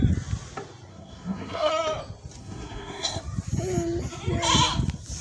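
Makhi Cheeni goats bleating, about five separate quavering calls spread over a few seconds.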